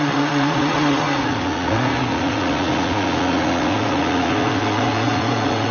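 A pair of Stihl leaf blowers ducted through drain pipe, running steadily as they push a paddle boat across the water: a continuous rushing blast over an engine hum whose pitch drops slightly about one and a half seconds in.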